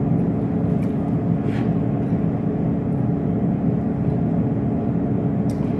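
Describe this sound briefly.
Steady low mechanical hum, with a few faint short clicks over it.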